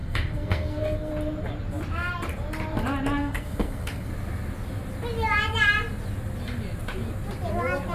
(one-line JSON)
{"title": "Shihfen Train Station, New Taipei City - Children running play", "date": "2012-11-13 15:41:00", "latitude": "25.04", "longitude": "121.78", "altitude": "179", "timezone": "Asia/Taipei"}